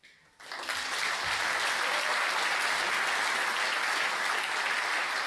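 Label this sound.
audience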